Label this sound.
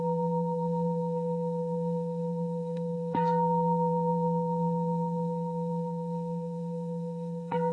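ringing tone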